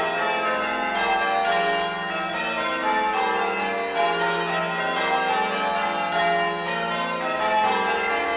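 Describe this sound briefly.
Change ringing on the 1954 Gillett and Johnston ring of eight church bells: a steady, even stream of overlapping bell strokes that does not pause or fade.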